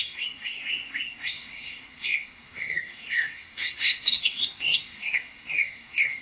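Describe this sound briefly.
Cucak ijo (greater green leafbird) singing vigorously: a fast, continuous run of short chirps and downward-sweeping whistled notes, in phrases broken by brief pauses.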